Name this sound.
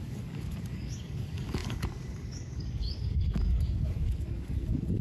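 outdoor ambience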